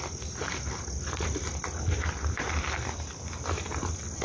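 Steady high insect trilling, typical of crickets, with footsteps crunching on forest ground and scattered small clicks. A sharp click a little past halfway is the loudest sound.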